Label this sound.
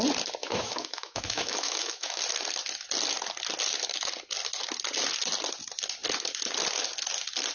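plastic bag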